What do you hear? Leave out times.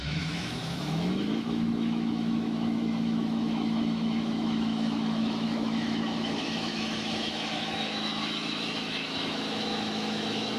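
Hummer H2's V8 engine held at high revs as its wheels spin and churn through deep mud and water, with splashing throughout.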